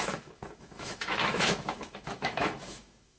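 Paper instruction sheet rustling in irregular bursts as it is unfolded and handled, stopping about two and a half seconds in.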